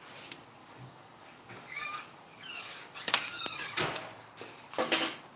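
Metal tongs clicking and knocking against the grill grate as ears of corn are turned, several sharp clicks with the loudest in the second half. A short wavering chirp-like call sounds about one and a half seconds in.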